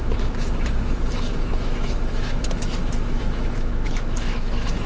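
Close chewing of a crisp taco shell: faint crunches pulsing about three times a second, over a steady low hum in the car cabin.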